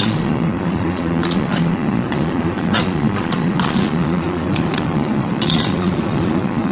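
Scissors snipping through the thin plastic of a CD: a dozen or so irregular sharp snips and clicks, over a steady low hum.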